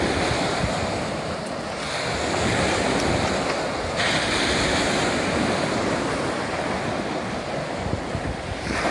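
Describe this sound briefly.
Small waves breaking and washing over a pebble beach, with wind blowing on the microphone. The sound changes abruptly a few times.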